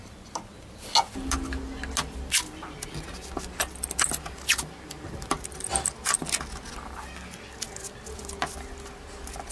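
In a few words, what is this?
drill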